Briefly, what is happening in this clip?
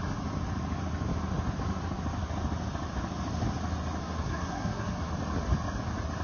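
Steady drone of a river boat's engine with the rush of water and wind.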